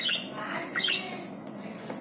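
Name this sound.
budgie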